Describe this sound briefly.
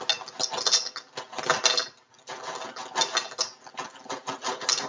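Cheddar fish-shaped crackers pouring from their bag into a measuring cup: a long, dense patter of small crackers with bag rustle.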